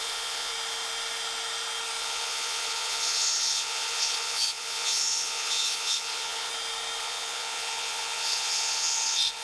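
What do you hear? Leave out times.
Pencil die grinder spinning a carbide burr with a steady high whine, with a scratchy hiss that comes and goes as the burr lightly touches the cast iron. It is deburring casting flash and rounding edges on a Buick 455 V8 block.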